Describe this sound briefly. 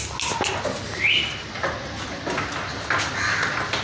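Breeding buck goat making short harsh rutting calls.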